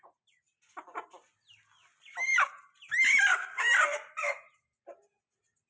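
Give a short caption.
Aseel hen clucking in a string of short calls.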